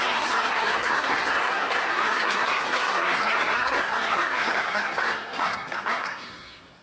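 Audience applauding, starting straight away and fading out over the last second or so.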